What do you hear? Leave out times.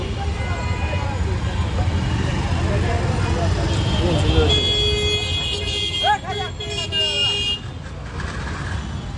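Congested street traffic: a steady rumble of idling motorcycle engines with several long horn honks.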